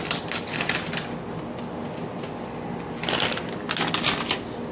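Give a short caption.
Two bursts of light rustling and clicking handling noise.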